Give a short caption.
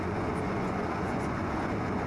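Cabin noise in a Swiss A220-100 (Bombardier CS100) taxiing: the steady rumble and hum of its Pratt & Whitney PW1500G geared turbofans.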